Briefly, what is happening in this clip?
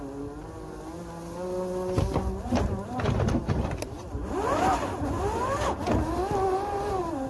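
Nissan Leaf electric drive motor in a converted Mitsubishi L200 pickup whining, its pitch rising and falling in repeated arcs as the truck speeds up and slows.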